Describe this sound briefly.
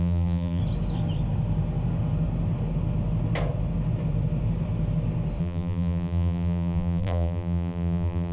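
Dump truck's diesel engine running steadily while its hydraulic hoist raises the loaded bed.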